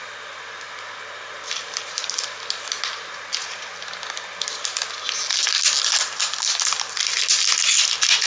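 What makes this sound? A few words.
foil wrapper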